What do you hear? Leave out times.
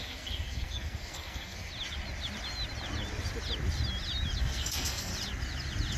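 Many birds calling from below, a dense run of short, quick high chirps throughout, over a low steady rumble.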